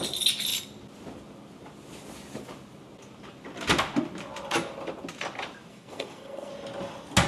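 Keys jingling as they are picked up, then the clicks of a door handle and latch, and a front door shutting with a solid knock near the end.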